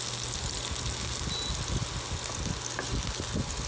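Diced onions sizzling in hot oil in a nonstick wok, stirred with a wooden spatula that scrapes and taps against the pan a few times.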